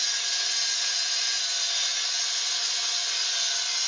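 Angle grinder cutting into a cast-iron boiler: a steady, high grinding noise with a constant whine from the motor.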